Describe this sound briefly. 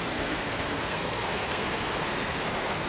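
Large waterfall rushing down stepped rock ledges: a steady, unbroken wash of falling water.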